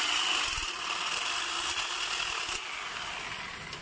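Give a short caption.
DeWalt electric jigsaw sawing through thin perforated galvanized steel cable tray, a loud steady buzzing rasp of the blade in the sheet metal.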